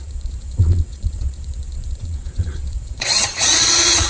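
Cordless drill starting up about three seconds in and running steadily as it bores a pilot hole through drywall for the shelf screws, with a brief dip just before the end. Before it starts there are only faint handling sounds.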